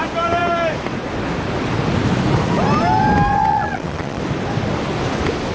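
Rushing whitewater of a Ganges river rapid heard from the raft, with wind buffeting the microphone. Two short shouts rise over it, one just after the start and a longer one about two and a half seconds in.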